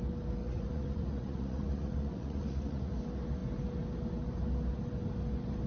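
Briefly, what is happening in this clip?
Cabin sound of a Waratah A-set double-deck electric train under way: a steady running rumble with a constant hum held at one pitch.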